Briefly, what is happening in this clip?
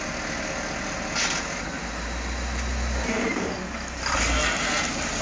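Rock-crawler pickup's engine running at low revs.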